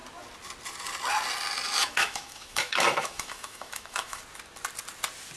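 A small retail software box and its packaging handled and torn open by hand: a rustling, tearing stretch about a second in, then sharp clicks and a short loud rip around two and a half seconds in, followed by scattered light taps and crinkles.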